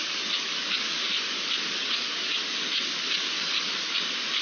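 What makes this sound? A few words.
ticking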